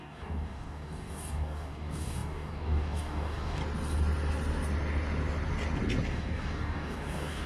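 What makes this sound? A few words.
tile plow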